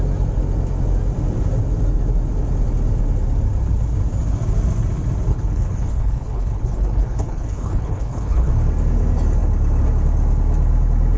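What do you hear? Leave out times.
Bus engine running and road noise heard from inside the driver's cab while driving, a steady low drone.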